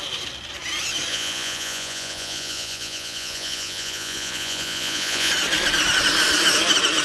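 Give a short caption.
Toy RC rock-crawler truck driving, its small electric motors and plastic gears whining in a wavering high pitch.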